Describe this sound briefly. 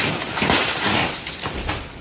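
Bubble wrap and plastic air pillows crinkling and crackling as a wrapped package is handled.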